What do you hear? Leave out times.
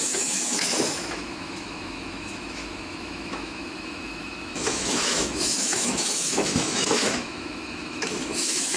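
Heidelberg Tiegel (windmill) platen press running as a hot-foil stamper: a mechanical clatter with a hiss on each cycle.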